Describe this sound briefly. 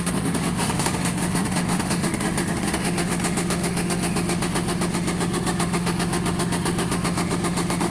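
Drag racing motorcycle's engine running very loud at a steady, high idle, with two brief sharp pops along the way.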